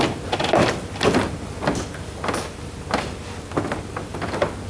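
Footsteps going up stairs, a step roughly every half second, growing fainter as the walker climbs away.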